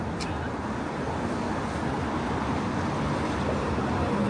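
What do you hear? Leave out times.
City street traffic.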